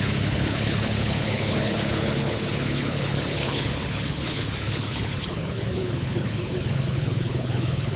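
A motor vehicle engine running steadily, a low hum over a constant background noise, with a few faint clicks about three and a half to four and a half seconds in.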